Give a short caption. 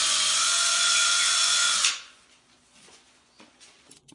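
Cordless drill with a 3/16-inch bit widening pilot holes in drywall for wall anchors. It runs in five separate bursts.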